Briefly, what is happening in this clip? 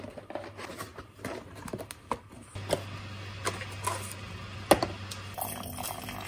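Light rustling and clicks of a cardboard tea box being handled.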